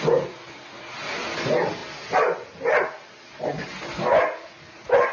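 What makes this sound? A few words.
dog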